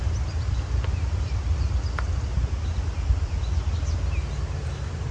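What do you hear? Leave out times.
Golf club strikes.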